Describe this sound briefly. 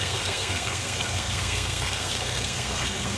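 Roosters crowing several times over a steady trickle of running water.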